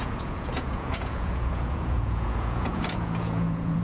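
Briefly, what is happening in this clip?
Street traffic: a motor vehicle's engine running close by.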